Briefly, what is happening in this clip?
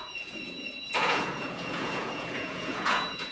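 Electric garage door opener running a heavy wooden sectional garage door down.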